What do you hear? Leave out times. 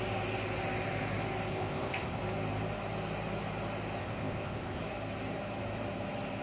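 Shantui crawler bulldozer's diesel engine running steadily under load as it pushes dirt, its drone slowly fading as the machine moves away.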